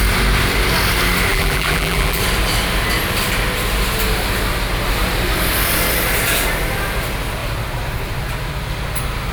Zhonghua Rd., Beidou Township - Standing in front of the restaurant
In the roadside outside the restaurant, Traffic Sound, Binaural recordings, Zoom H6+ Soundman OKM II
Beidou Township, Changhua County, Taiwan, 23 December